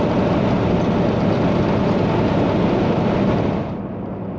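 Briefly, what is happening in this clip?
Semi truck cab noise while cruising on the highway.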